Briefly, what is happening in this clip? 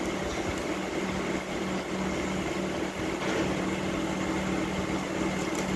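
Steady machine hum, like a running fan, with two low steady tones and a few faint clicks scattered through it.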